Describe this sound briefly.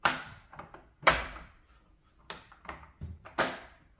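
Sharp clicks and clacks of hard plastic parts and a screwdriver being handled on a computer's back panel: about a dozen irregular knocks.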